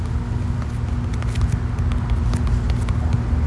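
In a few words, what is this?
phone typing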